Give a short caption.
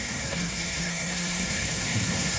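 O gauge model goods train running slowly on the layout: a steady low motor hum and the rolling of wagon wheels on the track, with a few faint clicks.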